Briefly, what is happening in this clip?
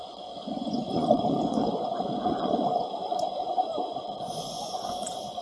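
Scuba diver breathing through a regulator, heard underwater.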